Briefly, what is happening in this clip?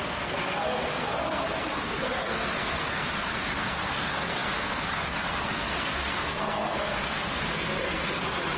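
Steady rush of running water filling the space.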